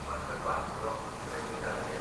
Benevento, Italy - train announcement
The recording was made on the train between Benevento and Avelino, a rail line that was shut down in October 2012.